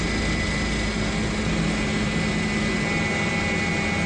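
Steady drone of a helicopter's engine and rotors, with a low hum and a faint constant high whine.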